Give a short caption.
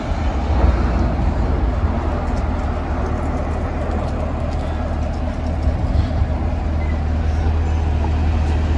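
Chevrolet Camaro's engine and exhaust running with a steady low rumble as the car rolls slowly, getting gradually louder.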